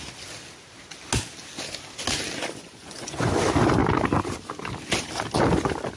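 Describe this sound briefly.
Machete chopping a woody plant stem into short pieces.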